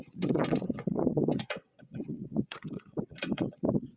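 Irregular metal knocks and clinks as the steel hub and bearing parts of a kuliglig hand tractor's axle housing are handled and worked loose during disassembly.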